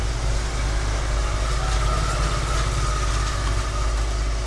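Steady low background rumble, with a faint thin tone coming and going in the middle.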